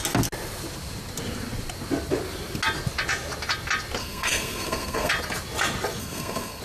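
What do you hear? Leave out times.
Hand socket ratchet clicking as exhaust manifold bolts are undone on a Toyota 1HZ diesel engine.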